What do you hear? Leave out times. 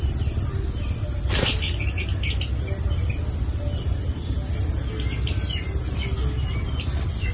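Outdoor ambience: faint, evenly repeating insect chirring and bird chirps over a steady low rumble, with a few sharp clicks.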